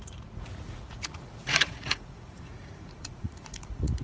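9mm cartridges being pressed one at a time into a Sig P365 pistol magazine by hand: a scattering of small, irregular metallic clicks, with a duller knock near the end.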